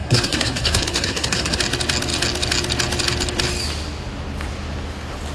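Sailrite 111 walking-foot sewing machine stitching a seam through upholstery fabric for about three seconds: it starts suddenly about half a second in, a steady motor hum under a fast, even clatter of needle strokes, then stops and a high motor whine fades away.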